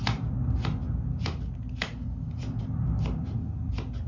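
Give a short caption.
Kitchen knife chopping potato and radish into thin shreds on a cutting board.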